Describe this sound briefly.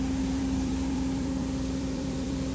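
Belt-driven centrifugal blower and its electric motor running steadily: an even drone with one strong humming tone.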